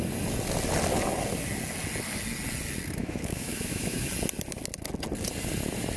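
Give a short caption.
Mountain bike being ridden down a rough downhill trail.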